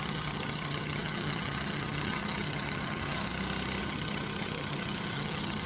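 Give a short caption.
Small gasoline engine of a homemade remote-control snow blower, running steadily as the machine clears snow.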